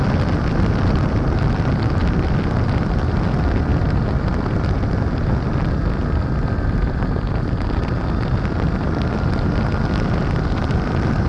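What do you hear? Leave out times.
Steady heavy wind rumble on the microphone of a motorcycle at speed. The 2007 Honda Shadow Aero 750's V-twin engine runs underneath, its pitch drifting slightly up and down.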